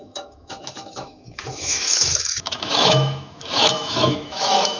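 A knife scoring a line across a wooden beam along a try square, a series of scratching strokes a little under a second apart in the second half, after light clicks and pencil scratching at the start.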